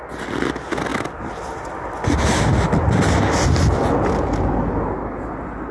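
Crunching and rustling in packed snow, a run of irregular crunches that is loudest between about two and three and a half seconds in, then dies away.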